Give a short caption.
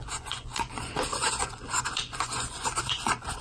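Thin plastic candy mold tray being handled while a fingertip presses and smooths soft candy dough into it.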